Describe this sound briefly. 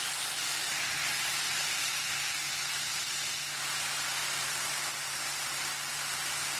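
Steak and sliced mushrooms frying in oil in a frying pan, turned with tongs.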